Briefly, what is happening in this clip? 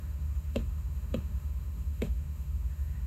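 Stylus tapping on a tablet's glass screen: about eight faint, sharp taps at uneven intervals, over a steady low hum.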